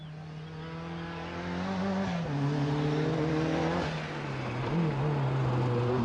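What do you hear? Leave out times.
Renault R5 Turbo's turbocharged four-cylinder engine revving hard and easing off again and again as the car is driven through a cone slalom, with tyre squeal.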